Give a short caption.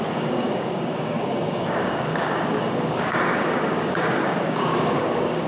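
Plastic table tennis balls clicking off bats and tables in a hall, irregular sharp ticks from this and neighbouring tables, with the hall's echo.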